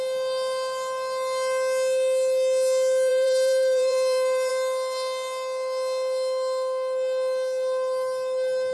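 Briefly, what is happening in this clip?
ASC T-128 rotating electromechanical outdoor warning siren sounding its steady Alert signal.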